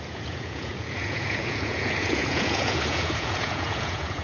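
Small waves lapping and washing against shoreline rocks: a steady wash of water that swells a little in the middle.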